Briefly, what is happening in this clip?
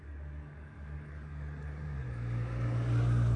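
A car driving past close by on the street.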